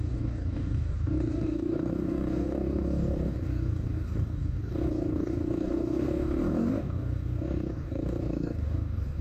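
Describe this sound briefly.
Dirt bike engine running hard on tight bush singletrack.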